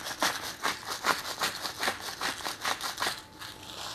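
Hand-held salt grinder being twisted over the bones, its burrs crunching salt crystals in a rapid rasping rhythm of several strokes a second, stopping about three and a half seconds in.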